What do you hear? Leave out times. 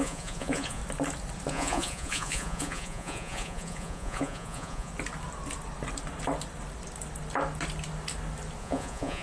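Wooden spatula stirring chunks of pork and potato through a thin curry sauce in a nonstick pot: wet stirring sounds with scattered light knocks of the spatula against the pot.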